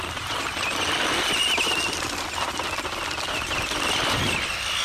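Small electric RC dune buggy driving fast over gravel: a high motor whine that rises and falls with the throttle over the crunch and spray of gravel under its tyres. It grows louder about a second in as the buggy comes close.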